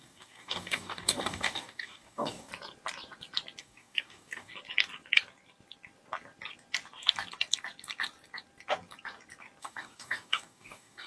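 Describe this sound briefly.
A cat biting and chewing chunks of raw meat close to the microphone: a run of wet clicks and smacks.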